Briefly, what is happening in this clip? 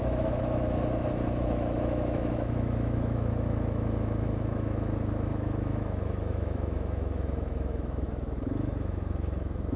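Dual-sport motorcycle engine running steadily at riding speed on a dirt road.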